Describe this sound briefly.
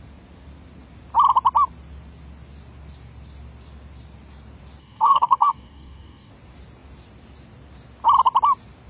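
A zebra dove (merbuk) cooing.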